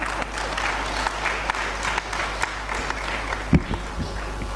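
Audience applauding, a dense patter of many hands clapping that dies away near the end. About three-quarters through there is a single thump on the microphone.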